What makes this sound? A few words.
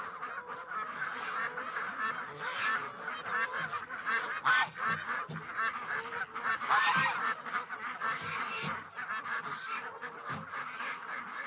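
geese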